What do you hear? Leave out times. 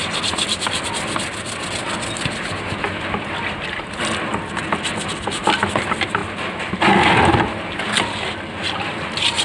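Repeated rubbing and scrubbing strokes of a hand working over a green bamboo culm to clean its surface.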